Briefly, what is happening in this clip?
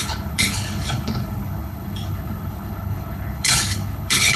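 Metal spatula scraping and clanking in a stainless-steel wok and knocking against a plate as cooked spinach is scooped out: about a dozen sharp clinks and scrapes at uneven intervals, over a steady low hum.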